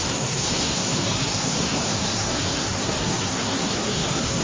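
Gravity-feed automotive paint spray gun hissing steadily with compressed air as it lays down basecoat. A steady low drone from the shop's drum fans runs underneath.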